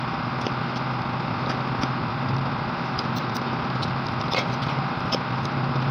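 Metal fork and spoon clicking and scraping against a plate now and then, with chewing, over a steady low hum.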